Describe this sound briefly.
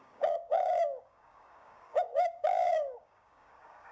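Spotted dove cooing over and over in the fast 'thúc gù' style.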